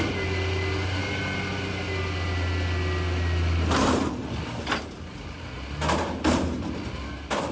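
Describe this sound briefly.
Diesel front-loader garbage truck running, with short sharp air-brake hisses.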